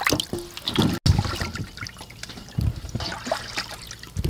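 Water trickling and dripping back into a steel basin as hands lift and swish food items in it, with a few soft knocks.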